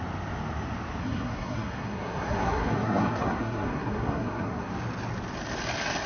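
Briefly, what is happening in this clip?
City street traffic noise: a steady wash of passing cars.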